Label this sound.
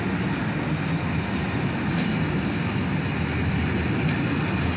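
freight train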